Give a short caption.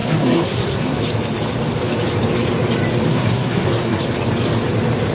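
Tomato, onion and garlic sauté sizzling and bubbling steadily in a stainless steel frying pan as whole fish are laid into it.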